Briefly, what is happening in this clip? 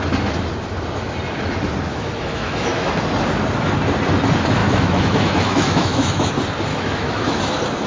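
Double-stack container well cars of a Canadian Pacific freight train rolling past, their steel wheels clattering over the rail joints with a steady rumble.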